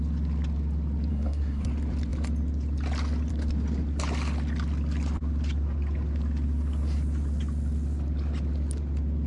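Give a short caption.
Boat engine running steadily at low speed with a constant drone.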